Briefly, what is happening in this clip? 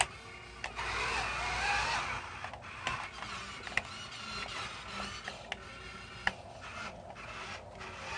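A toy RC wheel loader's small electric drive motor and gearbox whining on and off, its pitch rising and falling as it drives and stops, with scattered clicks.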